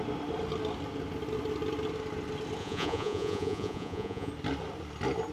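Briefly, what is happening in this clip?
Yamaha XJ6's 600 cc inline-four running through a straight pipe with no silencer, held steady at low revs at walking pace.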